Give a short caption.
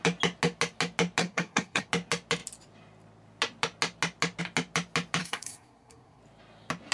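Hammer rapidly striking a cold chisel held on the steel tang of a knife blank in a vise, cutting off the excess length.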